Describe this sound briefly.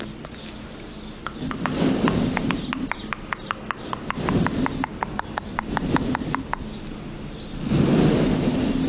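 Makeup brush bristles rubbed and swept across a foam-covered microphone in close-up mic scratching.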